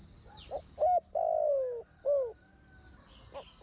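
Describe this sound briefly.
Spotted dove cooing.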